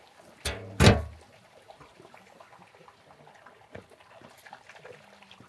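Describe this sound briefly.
Scattered knocks and clinks as a round metal lid and a brick are set over the mouth of a clay tandoor.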